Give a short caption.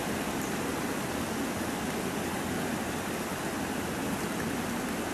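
Steady rush of water pouring out below a dam, an even roar of white water with no breaks.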